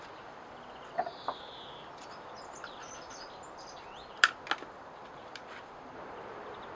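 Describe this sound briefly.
A few sharp clicks and taps as stiff birch bark is handled and pressed into shape.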